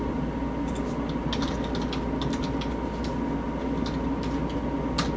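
Computer keyboard typing: faint, irregular clusters of keystrokes with one sharper click near the end, over a steady low hum.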